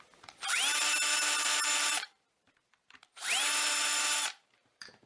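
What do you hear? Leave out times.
Small electric screwdriver whirring in short bursts as screws are driven out of a plastic vacuum floor head.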